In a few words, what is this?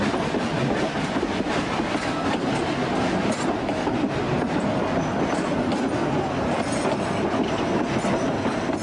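steam train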